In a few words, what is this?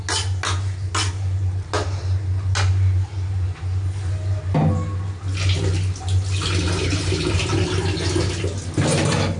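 wok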